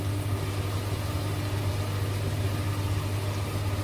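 Steady low machine hum, even throughout, with no other event.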